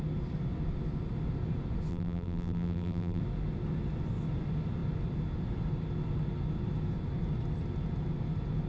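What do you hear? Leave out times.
Cabin noise of an Airbus A320 taxiing: a steady low rumble from the engines at taxi power, with faint steady whining tones above it, heard from inside the cabin.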